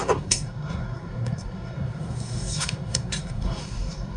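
Small scissors snipping a strip of fiberglass tape: a few short, sharp cuts, most of them bunched about two and a half seconds in.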